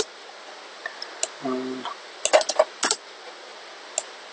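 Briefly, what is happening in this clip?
Computer keyboard and mouse clicking.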